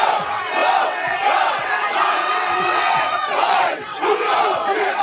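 A crowd of spectators shouting and cheering together, loud and sustained, in reaction to a freestyle rapper's punchline.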